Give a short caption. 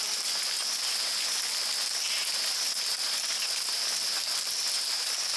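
Rain pattering on the river, with a steady high-pitched insect drone that pulses slightly, typical of a tropical rainforest.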